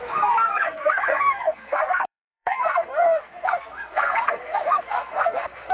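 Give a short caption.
A harnessed sled dog team barking, yipping and whining together in a dense, continuous chorus.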